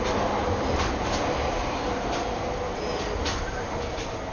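JR E231-500 series electric commuter train running, heard from inside the car: a steady rumble of wheels on the rails, a faint hum from the traction motors and scattered clicks from the track.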